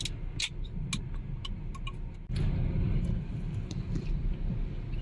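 Inside a car: a few sharp clicks and knocks in the first half, then a steady low rumble that starts suddenly about halfway through and keeps on.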